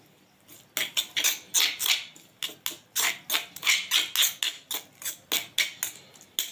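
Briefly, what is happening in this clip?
Metal spoon stirring and scraping chopped onion against the inside of a stone mortar.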